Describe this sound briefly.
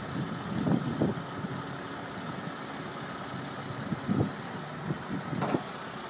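Heavy-duty tow truck's diesel engine running steadily while it pulls a jackknifed semi-trailer.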